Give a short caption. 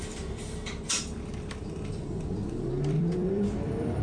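Isuzu Erga Hybrid route bus, its 7.8-litre six-cylinder turbo-diesel with electric assist motor, heard from inside the cabin pulling away and accelerating.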